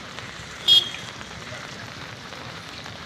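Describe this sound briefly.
Steady rain falling on a flooded field, an even hiss throughout.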